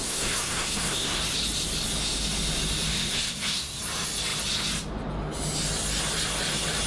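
Compressed-air blow gun blasting metal chips out of a CNC mill's vise jaws: a loud steady hiss that stops about four and a half seconds in and starts again half a second later.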